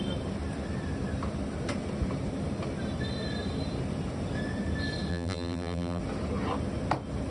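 Steady low rumble of a busy commercial kitchen at a large iron griddle, with a few sharp clinks of metal utensils, the loudest near the end.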